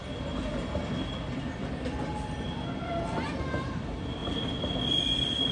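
Flixtrain passenger coaches rolling past with a steady low rumble of wheels on rail. From about four seconds in, a high, steady metallic squeal from the wheels sets in and grows louder toward the end.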